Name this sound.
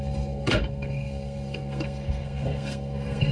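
hand tools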